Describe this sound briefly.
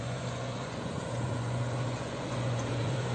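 Belarus MTZ-892 tractor's four-cylinder diesel engine running steadily under load while pulling an LD-2.5 disc harrow through dry soil.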